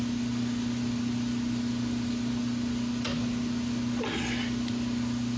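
Steady electrical hum from the idle lathe, with a sharp click about three seconds in and a short metallic rasp a second later as the lathe's speed gears are shifted and the chuck is turned by hand to mesh them.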